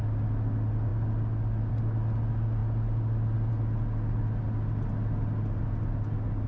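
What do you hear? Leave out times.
Car driving at a steady speed: a constant low drone of engine and road noise that does not change.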